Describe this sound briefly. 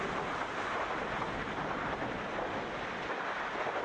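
A steady, loud rushing roar at the rim of a lava-filled pit crater, swelling gently now and then, with no separate bangs or knocks.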